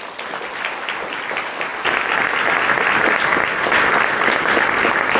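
Audience applauding. The clapping starts a moment in and builds, getting clearly louder about two seconds in.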